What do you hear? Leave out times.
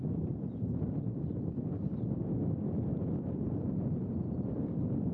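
Wind buffeting the camera's microphone.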